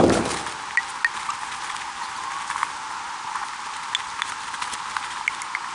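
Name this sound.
footsteps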